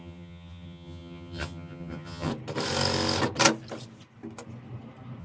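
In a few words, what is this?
sewing machine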